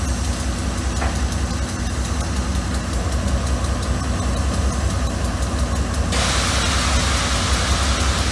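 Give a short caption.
A GE B36-7 diesel locomotive idles steadily while an air-operated side dump car beside it tips.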